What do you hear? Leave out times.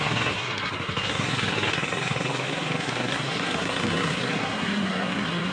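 Engine of a three-wheeled motorcycle loader rickshaw running, with a steady chug.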